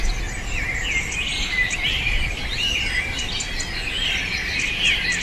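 Birds chirping: many short, quick calls overlapping one another, over a steady low background noise.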